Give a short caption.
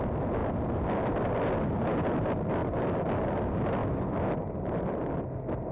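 Heavy wind buffeting on a motorcycle rider's camera microphone at road speed, with the CFMoto NK250's single-cylinder engine running underneath.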